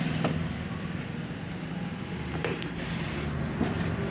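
A steady low mechanical hum like a running engine, with a few light metal clicks from a ring spanner working on a motorcycle carburettor's fittings.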